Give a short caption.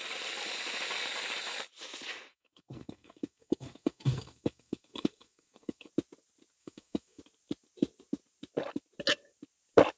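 Close-miked chewing and wet mouth sounds of soft fruit mochi with whipped cream.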